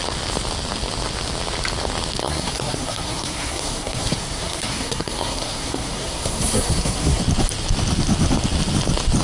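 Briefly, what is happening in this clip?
Candle crackling: scattered sharp pops and ticks over a steady soft hiss.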